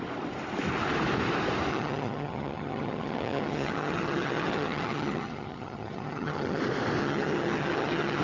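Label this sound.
sea waves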